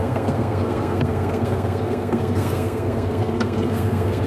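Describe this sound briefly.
A steady electric fan hum runs throughout. Over it, a wooden spatula scrapes and taps against the pan as a thick chicken and vegetable curry is stirred.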